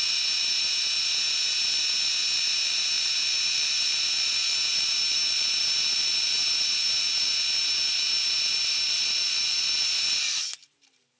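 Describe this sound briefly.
Milling machine spindle running with an end mill spot-facing the screw bosses of a cast eccentric strap: a steady high whine.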